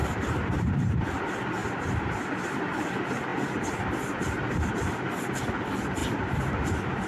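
Low steady background hiss with faint rubbing and a few soft low thumps, the strongest about a second in: handling noise from a phone being moved as it films.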